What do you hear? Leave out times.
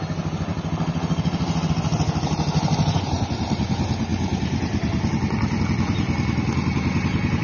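Motorcycle engines running and getting louder as the bikes ride up close and idle.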